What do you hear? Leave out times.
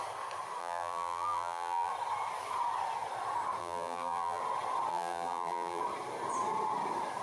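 A large flock of migrating common cranes calling overhead, their many calls overlapping into a continuous chorus.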